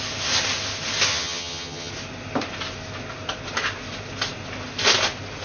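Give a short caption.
A pot of water heating on a gas stove, coming up to the boil: a steady hiss with irregular pops and crackles of bubbles, a few louder than the rest.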